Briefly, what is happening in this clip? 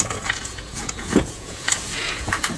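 Plastic and metal parts of a string trimmer being handled and fitted back together: scattered light clicks and taps.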